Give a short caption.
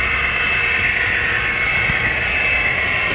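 HO-scale model diesel locomotive running on the layout, its motor whine sliding up and down in pitch over a low hum, with an occasional faint click.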